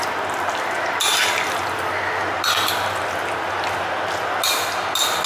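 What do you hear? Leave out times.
A metal utensil mixing sauce-coated spaghetti on a ceramic plate.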